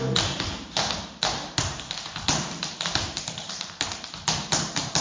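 Tap shoes striking a hard floor in a quick, uneven rhythm of sharp taps, several a second, in a run of tap dance steps.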